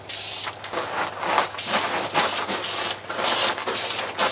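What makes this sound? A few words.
spray can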